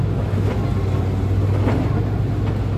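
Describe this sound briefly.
Liebherr 944 demolition excavator's diesel engine running steadily under load, with crunching and clatter of concrete being broken off by its jaws and falling at several moments.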